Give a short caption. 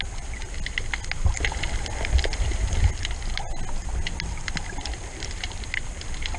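Water noise heard through an underwater camera housing.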